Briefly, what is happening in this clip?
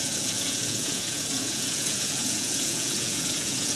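Chicken karaage deep-frying in a pot of hot oil.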